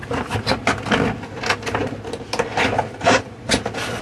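A cardboard product box and its paper packing handled and moved about on a table: irregular rustling and scraping, with a few sharper taps.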